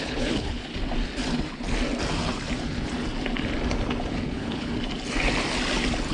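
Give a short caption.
Santa Cruz Hightower mountain bike rolling along a muddy trail: a steady rush of knobby tyres and wind on the action-camera microphone, with a few sharp knocks and rattles from the bike over bumps.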